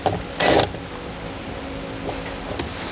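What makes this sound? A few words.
cordless driver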